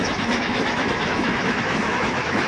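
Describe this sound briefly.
Large-scale outdoor model railway train running past over the track.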